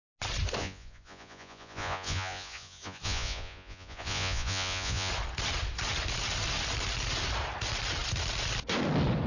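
Battle gunfire: rapid bursts of automatic machine-gun fire, thickening into dense, continuous volleys of shots, with a deep boom near the end.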